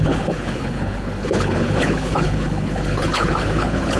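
Sherp amphibious ATV's diesel engine running steadily as it pushes through broken river ice and water, with a few short knocks of ice chunks against the vehicle.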